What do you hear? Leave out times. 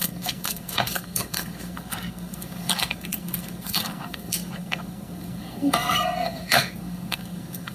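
Scissors snipping open a hot food pouch: a string of small clicks and crinkles.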